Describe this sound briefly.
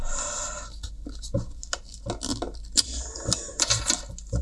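Plastic-on-plastic scraping and clicking as a plastic pry tool works at a module tightly clipped into a headphone earcup's housing: scattered sharp clicks with scratchy scraping between them.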